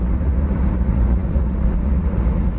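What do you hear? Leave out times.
Steady rumble of road and engine noise heard from inside a car cruising at highway speed.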